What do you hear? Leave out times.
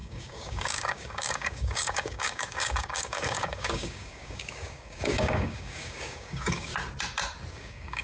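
Quarter-inch drive ratchet with a 7 mm socket clicking in short runs as it backs out the small screws holding a MAP sensor.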